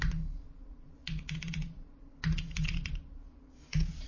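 Typing on a computer keyboard in four short bursts of rapid keystrokes, about a second apart.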